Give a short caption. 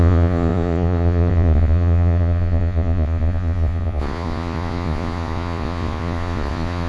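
Trains running through a station.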